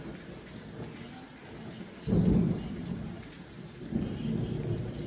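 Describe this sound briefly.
Thunder in a heavy thunderstorm.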